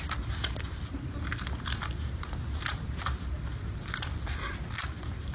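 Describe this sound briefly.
Rubik's cube being turned by bare feet.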